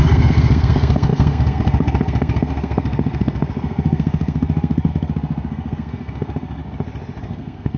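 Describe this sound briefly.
Royal Enfield Meteor 350's single-cylinder engine through its Customer exhaust, the bike passing on a street as it decelerates. The exhaust beat slows and drops in pitch. It comes in three separate passes.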